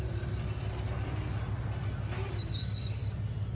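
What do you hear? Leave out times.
Car engine exhaust rumbling steadily and loud.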